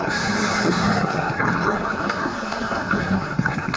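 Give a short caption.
Scuba divers' exhaust bubbles and regulator breathing heard underwater.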